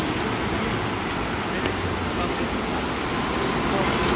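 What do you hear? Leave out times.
Street traffic with a New Flyer XD40 Xcelsior diesel city bus approaching and pulling in to the curb.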